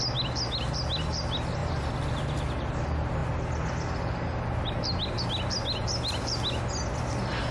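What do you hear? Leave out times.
A songbird singing two quick runs of short, high, downward-slurred chirps.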